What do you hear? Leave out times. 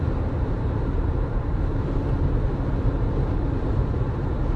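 A car driving steadily: a low engine hum under constant road and tyre rumble.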